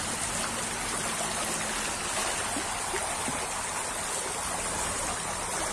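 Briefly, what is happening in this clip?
Small shallow stream running steadily, its water rippling over the bed.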